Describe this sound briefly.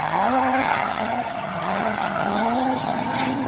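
Drift cars' engines revving hard, the pitch climbing and falling again and again as the throttle is worked through the slides, with tyres screeching under the cars.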